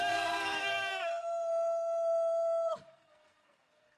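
Audience giving loud, long whooping cheers: several voices glide up in pitch and hold, the last one cutting off sharply about three seconds in, leaving faint crowd noise.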